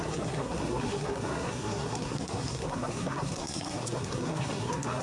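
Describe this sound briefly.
Steady wind buffeting on the microphone of a rider moving along an asphalt road, mixed with frequent small rattles and knocks from the bumpy surface.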